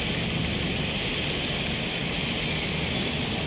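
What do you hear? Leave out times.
Floodwater running across a highway as cars drive through it, making a steady rush of water mixed with engine and tyre noise.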